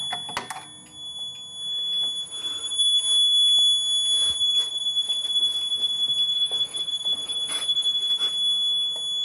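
A Notifier NBG-10 fire alarm pull station is pulled with a sharp click, setting off the system's Faraday 6304B piezo horn sounder. The sounder gives a steady, unbroken high-pitched tone.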